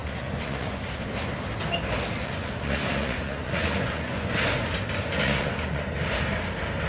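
Freight train's spine cars loaded with highway trailers rolling past: a steady rumble of steel wheels on the rails, with a repeated clatter that comes about every three-quarters of a second from about two and a half seconds in.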